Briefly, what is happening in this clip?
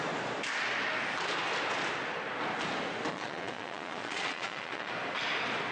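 Ice hockey play: skates scraping on the ice in repeated hissy strokes, with thuds.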